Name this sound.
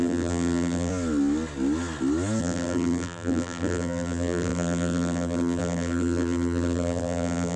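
dirt bike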